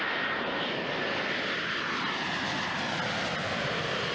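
Steady jet roar of an Antonov An-124 Ruslan's four turbofan engines as the transport passes low on landing approach, with an engine whine that falls in pitch partway through.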